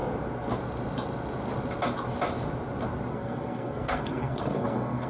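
Chopsticks and leaf-wrapped sushi being handled over a plate: a few sharp clicks, the loudest three about two, two and a half and four seconds in, with softer ticks and light handling noises between.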